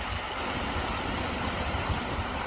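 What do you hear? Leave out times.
Shallow creek running over rocks and small riffles: a steady hiss of rushing water with a low rumble underneath.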